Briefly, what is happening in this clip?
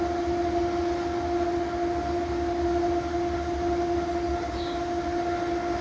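Cab of an electric freight locomotive under way: a steady hum with two clear constant tones over a low rumble, and a few faint light clicks.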